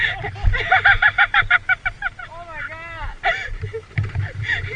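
A person laughing hard, a fast run of loud ha-ha-ha bursts starting about half a second in, breaking into high squeaky wheezes and then tailing off, over a low steady rumble.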